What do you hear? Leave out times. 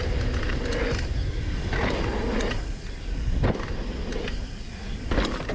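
Mountain bike being ridden fast down a dirt trail: wind rushing over the microphone, tyres rumbling on the dirt, and repeated knocks and rattles from the bike over bumps.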